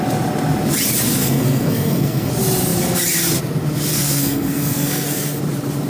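Car cabin noise while driving: a steady engine and road hum with tyre noise, broken by three brief hissing whooshes.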